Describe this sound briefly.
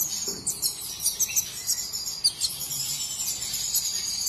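Caged finches chirping and twittering without a break: quick high trills and warbles, with many short, sharp call notes standing out above them.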